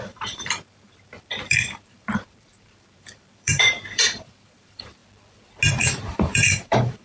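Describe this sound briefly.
Close-up eating sounds: a metal fork clinking and scraping against a plate while cutting fried potatoes, with chewing in between.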